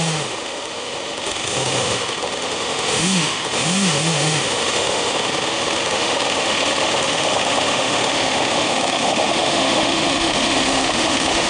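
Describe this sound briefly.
O.S. Pegasus FF-320 53 cc flat-four four-stroke glow engine running with its propeller.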